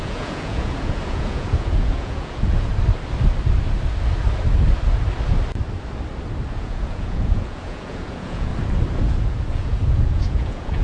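Strong wind buffeting the microphone in gusts, over sea waves breaking on a rocky shore.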